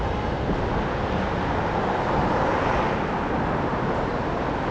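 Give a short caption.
A car driving on city streets: steady road and tyre noise over a low engine rumble, swelling louder several times.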